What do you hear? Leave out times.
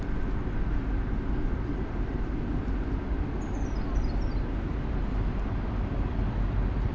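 V/Line N class diesel-electric locomotive hauling a passenger train slowly into the station.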